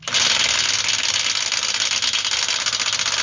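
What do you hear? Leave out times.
Cordless impact wrench hammering on a wheel lug nut.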